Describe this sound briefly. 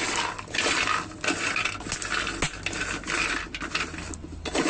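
Cacao beans being stirred with a wooden spatula in a hot pan while dry-roasting. The beans give an irregular rattling, scraping hiss as they slide and tumble over the pan.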